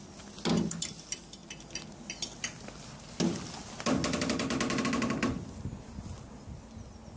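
Knocks and clatter on a rusty steel railway wagon as someone climbs up onto its deck: two heavy thuds with sharp clicks between them, then a fast rattle lasting about a second and a half.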